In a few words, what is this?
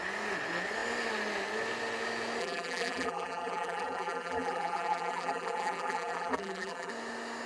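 blender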